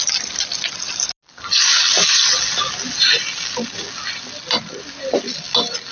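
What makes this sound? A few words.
sizzling wok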